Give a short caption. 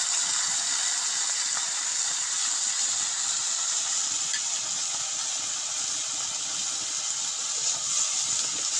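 Freshly added chopped leafy greens sizzling in hot oil in a wok, a steady hiss that began as they hit the pan.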